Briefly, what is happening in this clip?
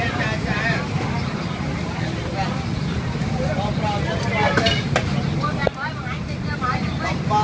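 Background voices of people talking over a steady low rumble of street traffic.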